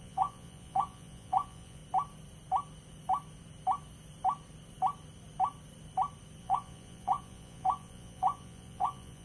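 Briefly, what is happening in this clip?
White-breasted waterhen (ruak-ruak) call played from a Bluetooth speaker as a trapping lure.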